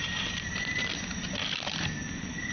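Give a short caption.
Wading through shallow river water.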